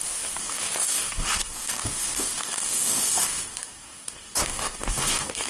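Plastic packaging rustling and crinkling as a bag of Carefresh small-animal bedding is dug out of a shopping bag, with scattered sharp crackles. It goes quieter about three and a half seconds in, then comes a sudden loud rustle.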